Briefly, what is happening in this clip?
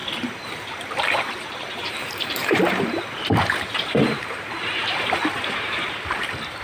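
Bamboo pole paddling a small boat.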